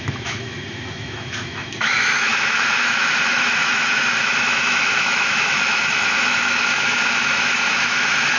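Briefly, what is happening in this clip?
Electric hand blender on a jug attachment running steadily with a high motor whine, blending a thick banana and milkshake mix.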